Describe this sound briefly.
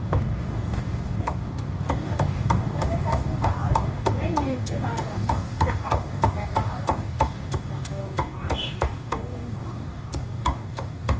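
Meat cleaver chopping through roast pork on a chopping block.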